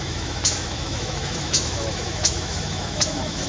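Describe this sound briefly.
Outdoor background noise.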